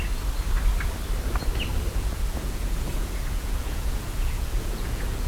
nachtmanderscheid, valley
Evening in the forest valley. The sound of birds mild wind and a small stream nearby.
Nachtmanderscheid, Tal
Abends im Waldtal. Das Geräusch von Vögeln, sanftem Wind und einem kleinen Bach in der Nähe.
Nachtmanderscheid, vallée
Le soir, dans la forêt de la vallée. Le chant des oiseaux, un doux vent et un petit ruisseau proche.